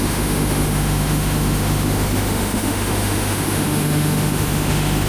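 Steady electrical hum with several steady low tones over an even hiss: the background noise of an old sermon recording.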